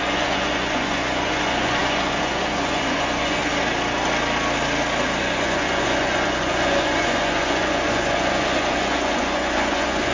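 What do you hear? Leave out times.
Junior Peterson portable sawmill's small petrol engine running steadily under load while its saw blade cuts along a log of very hard seasoned jarrah.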